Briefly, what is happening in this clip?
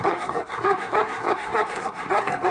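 Hand saw with a wooden handle cutting through a wooden board in quick, even back-and-forth strokes.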